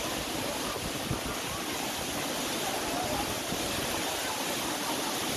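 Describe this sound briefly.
Steady rush of a waterfall pouring down a travertine cliff, with a few faint, brief high calls over it.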